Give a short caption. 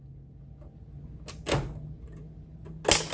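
Restored Oliver No. 5 typewriter being typed on.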